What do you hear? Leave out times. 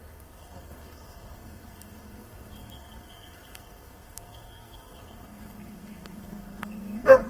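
American Staffordshire terrier growling low and breaking into short barks: a single bark.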